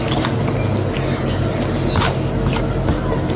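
Eating sounds: soft handling and a few light clicks of a utensil or takeout container, the sharpest about two seconds in, over a steady low hum.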